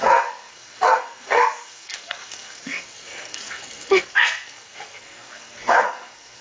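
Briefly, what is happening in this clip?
A Welsh Terrier barking over and over in short, sharp barks, playing at the spray of a garden hose.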